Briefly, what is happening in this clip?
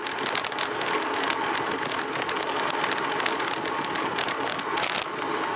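Ride noise picked up by a camera mounted on a Fuji Team road bicycle rolling along a paved street: a steady rush of wind and road noise with a constant rattle of the mount.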